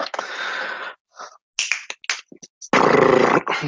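A loud, rough, gravelly growl-like vocal sound about three seconds in, after a soft hiss and a couple of sharp clicks.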